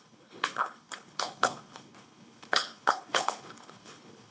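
Hands handling slime, making about ten short, irregular clicks and pops with gaps between them.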